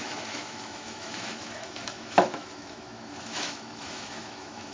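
Low rustling and handling sounds, with one sharp knock about two and a half seconds in and a brief swish about a second later.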